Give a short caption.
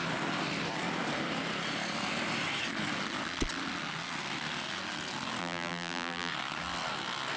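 Several motocross dirt bike engines revving and running around a dirt track, a dense buzz that rises and falls as the bikes accelerate.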